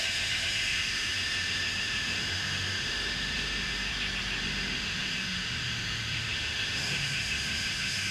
National Chi Nan University, Puli Township - In the woods
Cicadas cry, Bird sounds, Traffic Sound, In the woods, Frogs chirping
Zoom H2n MS+XY